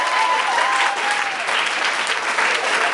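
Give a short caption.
Audience applauding steadily.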